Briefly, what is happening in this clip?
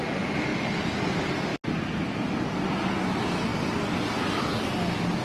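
Steady traffic noise of a busy city street, with cars and other vehicles running and passing.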